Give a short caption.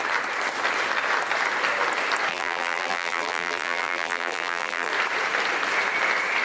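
Audience applauding: a steady, dense clapping of many hands, with the choir on stage clapping too.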